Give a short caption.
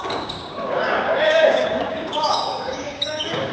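Indistinct shouts and calls of players echoing in a gymnasium during a basketball game, with a basketball bouncing on the hardwood floor.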